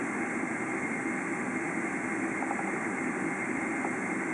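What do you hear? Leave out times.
Boeing 777-300's turbofan engines running at low taxi thrust, heard from inside the cabin: a steady rumble and hiss with a thin, high, even whine.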